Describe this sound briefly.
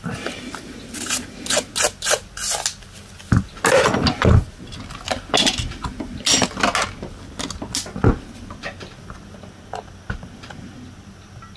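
Hand tools and parts of a Cat S60 phone being handled during a battery replacement.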